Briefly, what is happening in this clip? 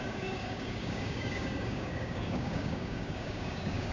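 Double-stack intermodal container train rolling past at speed: a steady rumble of steel wheels on the rails with clacking over the joints and faint, wavering high squeal from the wheels.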